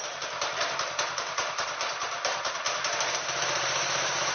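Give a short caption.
A 7 hp mini bike engine cold-started by its pull cord: a few short pulls.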